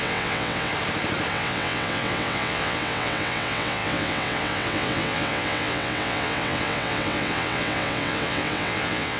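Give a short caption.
Band sawmill running steadily under power, its band blade sawing lengthwise through a trembesi (rain tree) log.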